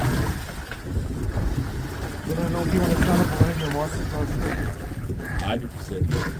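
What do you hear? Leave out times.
Boat at sea with wind gusting on the microphone, and indistinct voices now and then.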